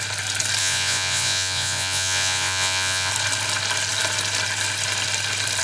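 Tofu cubes frying in a little hot oil in a small pot: a steady sizzle with fine crackling, over a steady low hum.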